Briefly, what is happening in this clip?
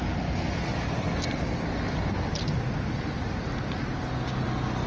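Steady rumble and hiss of road traffic.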